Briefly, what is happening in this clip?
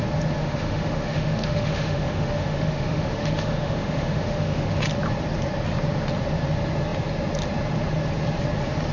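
Steady hum of an idling car heard from inside the cabin, with a few faint clicks and taps scattered through it.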